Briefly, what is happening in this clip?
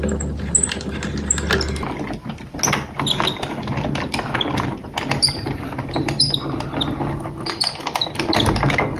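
Hand-cranked wooden automaton running, its wooden cams, gears and followers clicking and tapping irregularly as the figures move.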